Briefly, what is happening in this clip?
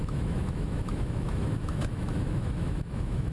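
Cabin noise inside an Audi A4 Allroad 2.0 TFSI quattro at full throttle at high Autobahn speed: a heavy, steady roar of wind and tyres with the turbocharged four-cylinder beneath it.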